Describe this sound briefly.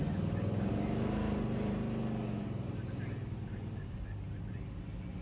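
1970 Chevelle SS 454's big-block V8 running as the car drives, heard from inside the cabin.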